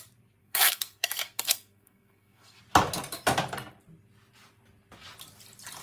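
Metal grater knocking several times against a glass mixing bowl to shake off grated ginger, then two heavier thuds about two and a half seconds in as it is put down. Faint handling noise near the end.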